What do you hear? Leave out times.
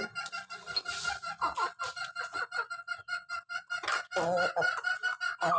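Chickens clucking in a quick run of short, repeated calls.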